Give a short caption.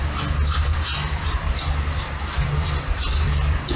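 Paintbrush scrubbing brown paint onto a costume wing in quick, short strokes.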